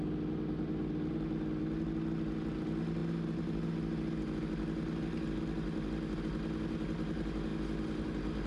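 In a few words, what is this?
motorcycle engine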